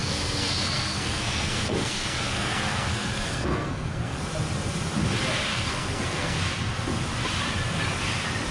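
Steady hissing shop background noise, with a few sharp clicks and knocks as the metal supercharger nose cover and its bolts are handled and set on the housing.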